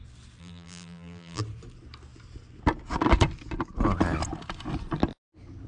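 Close handling noise from the camera being moved about: a run of loud clicks, knocks and rubbing. It is followed by a brief complete dropout in the audio, as when recording stops and restarts.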